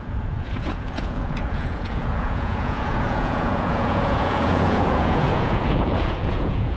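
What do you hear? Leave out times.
Motor vehicles passing close by on the highway.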